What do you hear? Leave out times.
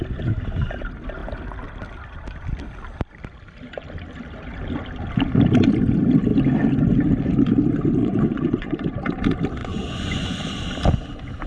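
Scuba diver's regulator breathing heard underwater.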